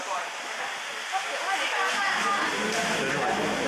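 Background chatter of several people talking at once around dining tables, over a steady hiss.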